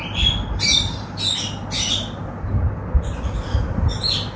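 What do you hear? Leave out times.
Small birds chirping.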